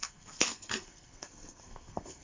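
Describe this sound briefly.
Packaging of a laser measure being opened by hand: irregular crinkling, rustling and tearing of the box and its wrapping.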